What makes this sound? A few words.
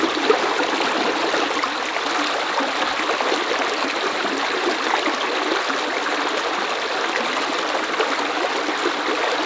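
stream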